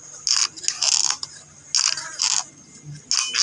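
Hot glue gun in use, its trigger squeezed to feed the glue stick: several short, irregular clicks and rasps with quiet gaps between them.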